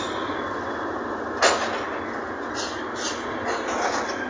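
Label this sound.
freight train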